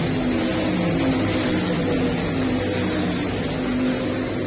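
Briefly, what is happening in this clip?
Several race car engines running together, their pitch rising and falling again and again as the cars accelerate and back off around the track.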